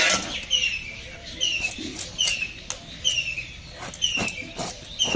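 A bottle gourd being cut on a boti blade: a loud crunch as the blade slices into it right at the start, then a few faint knocks. Over it a small bird chirps over and over, about two short falling chirps a second.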